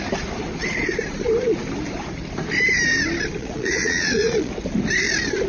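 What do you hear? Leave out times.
Rock pigeon close to the microphone, cooing low at times.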